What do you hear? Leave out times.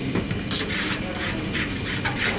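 Metal baking trays scraping and knocking on a stainless steel worktable as sponge cake sheets are turned out and slid into place, in irregular rubs and swishes over a steady low hum.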